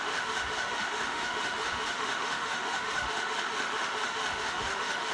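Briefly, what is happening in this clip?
Mini sewing machine's small electric motor running steadily with a loud, even whirr, winding yellow thread onto the bobbin.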